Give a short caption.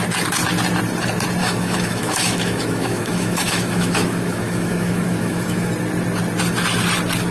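Wooden toothpicks rattling and clicking in a cardboard tube container as it is handled: a scatter of sharp clicks, over a steady low hum.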